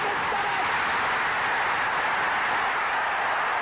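Large stadium crowd cheering loudly and steadily as a goal goes in, heard through an old television broadcast soundtrack.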